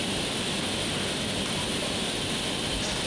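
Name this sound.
ventilation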